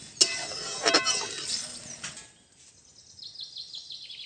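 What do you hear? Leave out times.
Egg and brinjal curry sizzling in a hot aluminium pot as water is poured in and a steel spatula stirs it, with sharp metal clinks.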